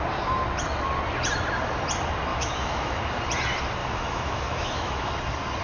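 Small birds giving short, high, downward-sweeping chirps every second or so over a steady low outdoor rumble.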